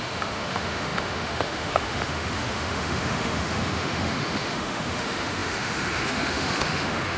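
Steady rushing seaside noise of surf and wind, growing a little louder, with a few light ticks and a sharper one near the end.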